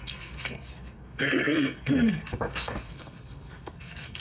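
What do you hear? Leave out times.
Pages of a children's book being handled and turned: soft paper rustles and scattered clicks.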